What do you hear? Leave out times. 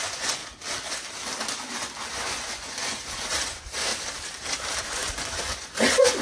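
White packing paper rustling and crinkling as it is handled and pulled from a cardboard box.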